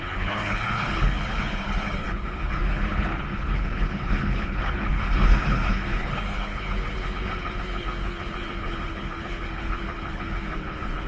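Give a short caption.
Kawasaki KE100's two-stroke single-cylinder engine running as the bike is ridden off-road.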